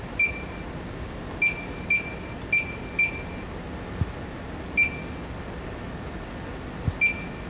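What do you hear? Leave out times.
Keypad beeps from an Autool LM706 refrigerant filling machine: a short, high-pitched beep with each button press while stepping through its menu, many times, sometimes in quick runs of several.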